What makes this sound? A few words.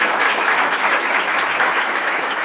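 applause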